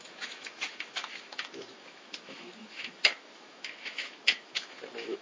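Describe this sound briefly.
Irregular light metal clicks and taps of a wrench and bike parts as a bicycle front wheel is fitted into the fork.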